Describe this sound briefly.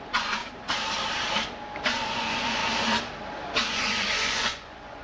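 Hand-held fire extinguishers discharging onto a burning car, several short bursts of loud hissing spray one after another.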